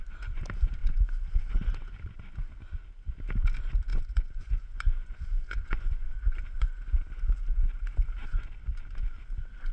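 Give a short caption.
Mountain bike descending a rough, rocky trail: a constant rattle and clatter of the bike over stones and roots, under heavy wind rumble on the microphone. A faint, steady high whine runs underneath.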